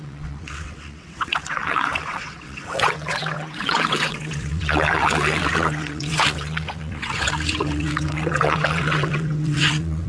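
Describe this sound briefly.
Kayak paddling.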